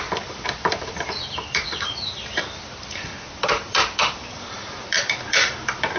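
Small metallic clicks and ticks of a nut and washers being fitted onto a bolt and worked with a small hand tool, with the sharpest clicks in the second half.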